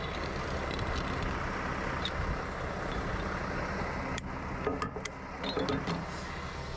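Heavy wrecker truck's diesel engine running steadily at idle, with a few short clicks and rustles about four and a half to five and a half seconds in.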